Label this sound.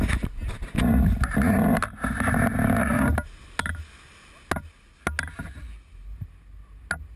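sailboat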